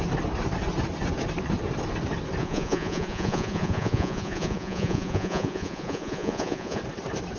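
Fishing boat's engine running steadily, a dense low rumble under rushing noise, with a few faint ticks.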